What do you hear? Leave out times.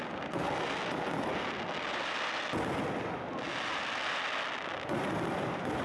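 Fireworks display.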